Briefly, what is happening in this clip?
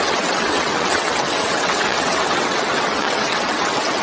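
Steady rain falling on a wet surface, an even hiss of countless drops with no let-up.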